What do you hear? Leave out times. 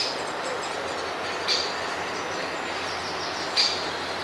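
Great spotted woodpecker giving sharp single 'kik' alarm calls, five in all at irregular intervals, at a magpie waiting near its nest. A steady rushing background noise runs underneath.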